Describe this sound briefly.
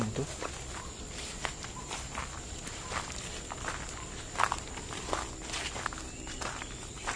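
Footsteps through long grass, leaf litter and dry fallen oil palm fronds.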